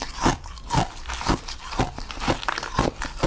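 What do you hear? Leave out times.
Crushed ice being bitten and chewed close to a clip-on microphone.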